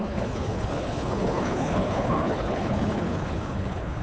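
Street traffic noise: a steady rumble of passing cars.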